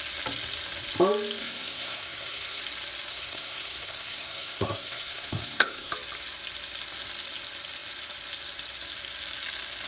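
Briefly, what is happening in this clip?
Sliced onions and chicken fat frying in oil in a cast-iron skillet, with a steady sizzle.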